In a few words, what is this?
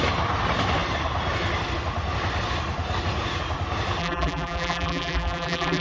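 passenger train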